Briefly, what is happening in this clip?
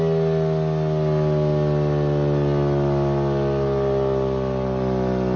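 Yamaha Exciter 135 single-cylinder four-stroke, bored to 62 mm and fitted with an FCR 28 carburettor and AHM exhaust, running at raised revs.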